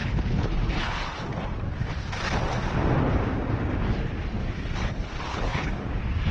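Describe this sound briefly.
Wind rushing over the camera microphone during a fast ski-slope descent, a steady low rumble.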